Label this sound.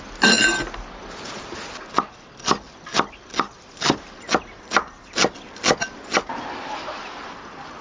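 chopping knife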